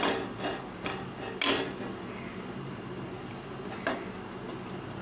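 Spatula stirring cashews frying in ghee in a nonstick pan, tapping against the pan a few times, the loudest tap about one and a half seconds in, over a faint steady frying hiss.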